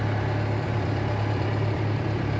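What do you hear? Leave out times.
Venetian water taxi's engine running steadily under way, a constant low drone with no change in pitch.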